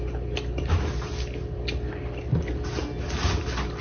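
Crispy deep-fried egg rolls being bitten and chewed, with scattered crunches and clicks.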